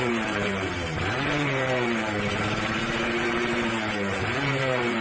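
Yamaha F1ZR's two-stroke single-cylinder engine revved through an aftermarket AHM Malaysia racing exhaust. It is blipped repeatedly, about a second in and again near the end, each rev rising sharply and then falling away slowly toward idle.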